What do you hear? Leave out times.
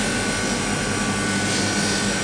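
GETRA CMS 80 SL tilting cooking mixer running: the electric motor turns the stirring paddle in the steel bowl, with the gas burner firing underneath. It makes a steady hum over an even rush.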